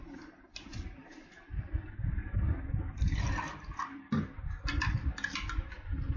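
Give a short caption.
Lukewarm water poured from a drinking glass into a glass bowl of flour while hands mix it into dough, with a steady low rumble of handling.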